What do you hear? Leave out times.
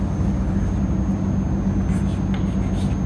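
Chalk writing on a blackboard.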